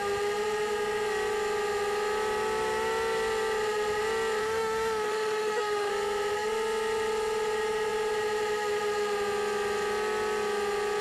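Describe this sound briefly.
Brushless motors and propellers of a QAV250 FPV quadcopter in flight, heard from its onboard camera as a steady high whine.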